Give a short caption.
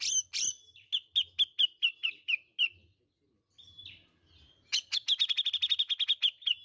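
Caged grey-cheeked bulbul (cucak jenggot) singing.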